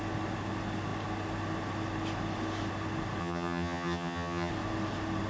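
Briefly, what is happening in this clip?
Steady machine-like room hum with a low drone and a few faint held tones, broken now and then by faint ticks and small knocks.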